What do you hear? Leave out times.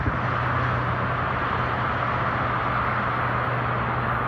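Steady outdoor hum of road traffic, with a low steady drone underneath.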